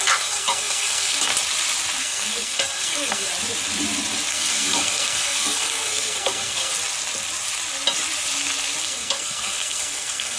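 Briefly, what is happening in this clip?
Cauliflower pieces frying in hot oil in a metal wok, with a steady sizzle.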